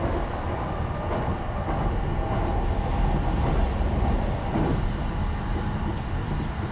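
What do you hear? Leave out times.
A Shin'etsu Line passenger train running at speed, heard from inside the passenger car: a steady rumble of wheels and running gear.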